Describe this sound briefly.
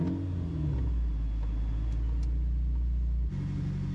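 Toyota MR2 Spyder's swapped-in 2ZZ-GE 1.8-litre four-cylinder engine.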